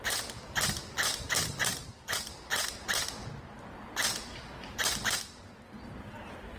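Airsoft gun firing about eleven single shots in quick, irregular succession over some five seconds, each a sharp snap.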